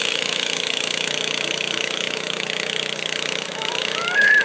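John Deere garden tractor engine running steadily under load as it drags a weight-transfer pulling sled in a stock-class tractor pull. A brief high-pitched call rises over it near the end.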